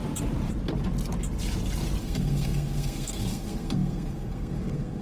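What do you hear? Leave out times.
A boat's outboard motor running slowly.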